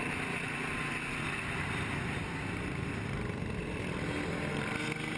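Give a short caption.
Motorcycle engines running at highway speed in a big group ride, heard from a rider's camera over a steady rush of wind and road noise, with engine notes that rise and fall in pitch as bikes speed up and ease off.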